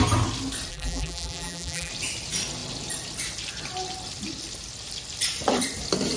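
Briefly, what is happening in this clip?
Sliced onions frying in hot ghee in a large metal karahi, a steady sizzle.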